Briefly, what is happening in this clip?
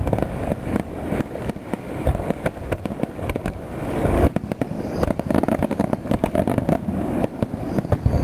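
Aerial fireworks display: a continuous rapid barrage of shell bursts and crackling.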